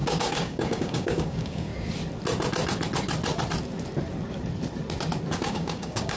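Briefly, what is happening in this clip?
Hand rubbing and pressing wet blended melon-seed pulp against a mesh sieve.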